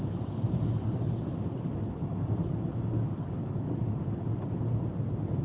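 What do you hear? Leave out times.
Steady low rumble of a car travelling at motorway speed on a wet road, heard from inside the cabin: tyres running on wet tarmac, with engine noise.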